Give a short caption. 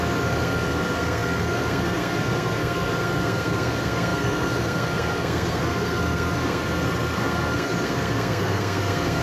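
Small homemade metal-melting furnace running, firing to melt copper and tin for bronze: a steady rushing noise with a thin, steady whine.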